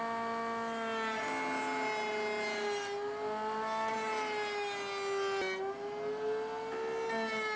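Router mounted in a router table running at full speed, a steady high whine, with a half-inch round-over bit cutting along a wooden kayak paddle shaft. The pitch dips slightly now and then as the bit takes the load of the cut.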